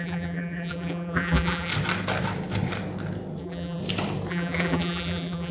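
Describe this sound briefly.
A chow chow crunching dry kibble from a plate, in bursts of crisp cracking bites with short pauses between.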